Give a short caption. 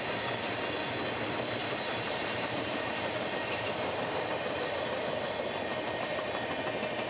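Canadian Pacific 2816, a 4-6-4 Hudson steam locomotive, passing with its passenger train: steam exhaust and wheels clicking over the rail joints.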